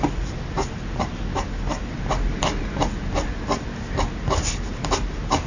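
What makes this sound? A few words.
pencil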